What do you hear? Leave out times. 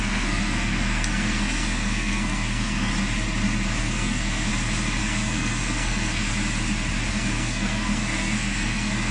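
A steady low hum that keeps the same pitch and level throughout.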